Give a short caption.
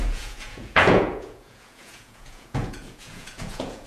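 Wooden side panel being knocked and shoved into place against a plywood desk frame: a series of thuds and knocks, about five.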